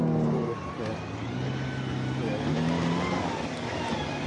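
Off-road SUV engine running close by, loud at first and fading within the first second, then a quieter, steady engine hum with slight rises and falls in pitch as it crawls along the dirt track.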